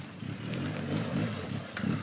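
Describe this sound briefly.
Large adventure motorcycle climbing a rutted dirt track and coming up close, its engine revving up and down as the throttle is worked over the ruts, growing louder as it nears.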